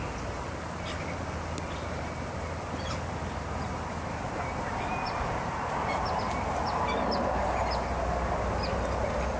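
A flock of hens clucking as they walk along together, with scattered short high peeps; the clucking grows louder about two-thirds of the way in.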